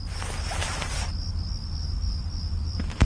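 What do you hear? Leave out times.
A cricket chirring steadily.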